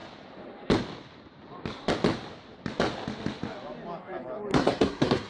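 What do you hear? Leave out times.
Fireworks display.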